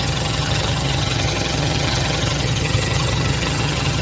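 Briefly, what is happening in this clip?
Jaguar XE's 2.0-litre Ingenium four-cylinder turbodiesel idling steadily, heard close up in the open engine bay. It is making the abnormal noise it has started to make when cold.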